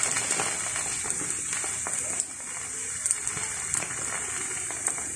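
Msemen sizzling in a flat pan as the butter in its dough melts: a steady high hiss with scattered small crackles, easing slightly partway through.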